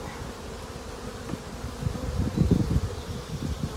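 Honeybees buzzing around an open hive in a steady hum, with low bumps and rumbles loudest about two to three seconds in.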